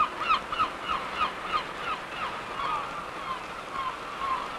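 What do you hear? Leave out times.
A flock of birds calling.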